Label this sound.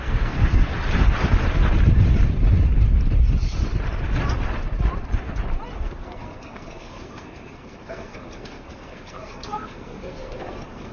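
wind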